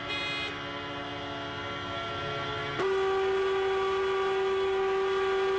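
Vehicle horns and sirens held together in a steady chord. About halfway through it gives way to a louder single steady tone that holds. This sounding of sirens and horns marks the 09:05 commemoration of Atatürk on 10 November, when Turkey stops for a moment.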